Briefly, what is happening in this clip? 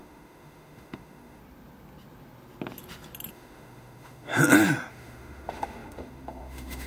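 Small scattered clicks and taps of brass lock pins, springs and the lock's core being handled and set down on a parts tray while the lock is taken apart.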